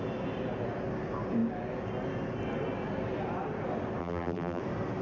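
A WDM-3A diesel locomotive's ALCO engine running steadily as the loco approaches slowly, mixed with background voices of station chatter.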